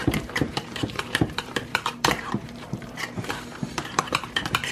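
Hand potato masher working mashed potatoes in a stainless steel pot, its metal clinking and knocking against the pot in quick, irregular strokes, several a second.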